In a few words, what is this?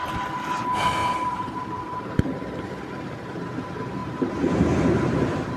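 whiteboard eraser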